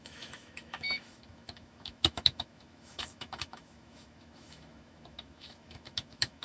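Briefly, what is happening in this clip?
Computer keyboard keys pressed slowly, one at a time, as a short terminal command is typed one-handed: scattered single clicks with uneven gaps, ending with the Enter key.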